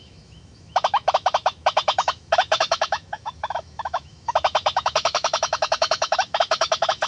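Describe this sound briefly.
White-breasted waterhen calling.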